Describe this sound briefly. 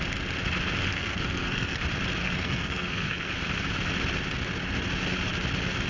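Microlight aircraft engine running steadily at cruise, mixed with strong wind rushing over the microphone.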